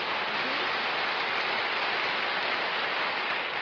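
Studio audience applauding, a steady round of clapping.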